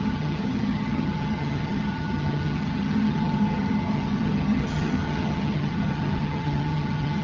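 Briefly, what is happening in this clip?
Cable car gondola running: a steady mechanical hum, several even tones held over a low drone.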